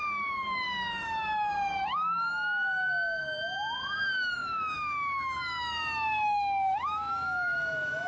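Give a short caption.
Fire engine sirens wailing as the trucks pass one after another.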